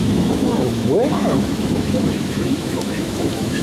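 Thunder rumbling steadily through a storm, with rain falling.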